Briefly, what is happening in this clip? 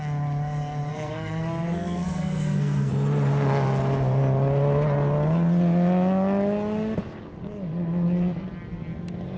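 Subaru Impreza WRX STI rally car's turbocharged flat-four engine driven hard on a race track. The engine note climbs as it revs and drops back at each gear change and lift-off.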